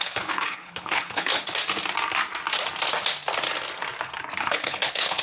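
Rapid, irregular clatter of small plastic toy animal figurines being knocked over and tumbling against each other on a hard tabletop as a toy truck is pushed through them.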